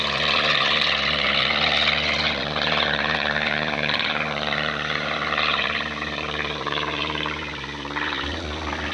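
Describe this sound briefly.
Midget Mustang light aircraft's propeller engine at full power, climbing after takeoff.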